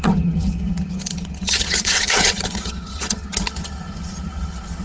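A sharp thump on the table, then a trading-card pack's foil wrapper torn open with a short burst of crinkling about two seconds in, followed by a couple of light clicks as cards are handled.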